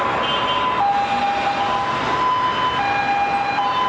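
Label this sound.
siren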